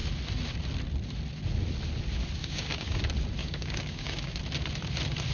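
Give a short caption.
Heavy rain pattering on a car's windshield and roof, heard from inside the moving car over a steady low rumble of engine and tyres on the wet road.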